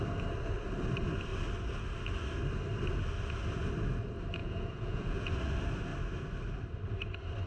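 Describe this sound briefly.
Strong wind buffeting the camera microphone in a steady, heavy rumble, over the scraping hiss of a rider sliding down snow.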